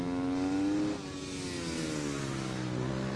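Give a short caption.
Supermoto race motorcycles at full throttle, the engine pitch climbing hard and dropping again over and over as the bikes accelerate, shift and brake, with more than one bike heard at once.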